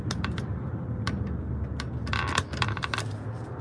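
Irregular small clicks and light clinks from a phone and its mount being handled as the camera is turned around, with a short rattling cluster about two and a half seconds in. Under them runs the low, steady hum of the car cabin.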